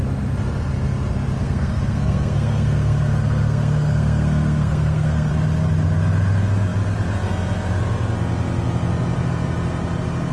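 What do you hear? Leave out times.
Can-Am side-by-side's engine running steadily while driving along a gravel road, heard from inside the cab.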